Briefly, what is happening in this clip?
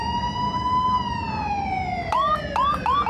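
Police car siren wailing.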